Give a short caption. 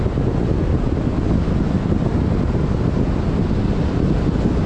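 Wind buffeting the microphone: a loud, steady low rumble with no breaks.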